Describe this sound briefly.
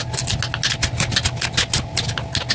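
Kitchen knife chopping potatoes, carrots and onions on a wooden cutting board: quick runs of sharp taps as the blade strikes the board, broken by short pauses.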